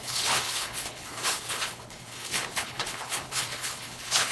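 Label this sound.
handling noise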